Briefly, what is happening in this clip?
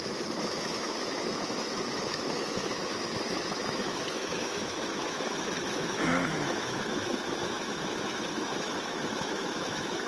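Water gushing steadily from a pipe outlet into a shallow channel, a continuous rushing and churning.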